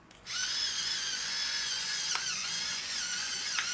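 Electric pepper mill grinding peppercorns: a steady small-motor whine that starts about half a second in, its pitch wavering slightly as it grinds.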